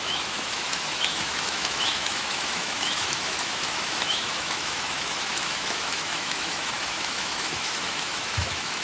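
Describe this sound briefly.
Steady rain falling on a wet surface.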